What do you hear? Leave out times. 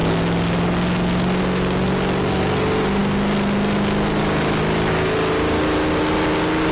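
Stock car's V8 engine running hard at speed, heard loud from inside the cockpit over wind and road noise.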